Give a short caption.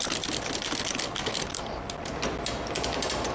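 Compact ratcheting lever chain hoist being cranked to lift a drill press table: the ratchet pawl clicks over and over as the lever is worked, with a few louder knocks later on.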